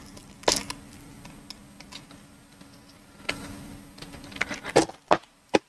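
Plastic-wrapped washi tape rolls being handled: a few scattered sharp crinkles and taps, then a quick run of five or six clicks a little before the end.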